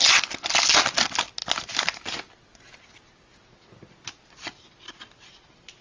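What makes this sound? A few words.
card pack wrapper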